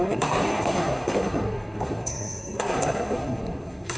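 Badminton rackets striking the shuttlecock in a rally, sharp hits about a second apart, with a couple of short high squeaks of shoes on the court floor.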